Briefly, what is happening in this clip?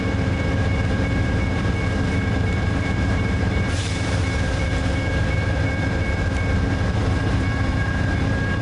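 Amtrak GE Genesis diesel locomotive running at a station.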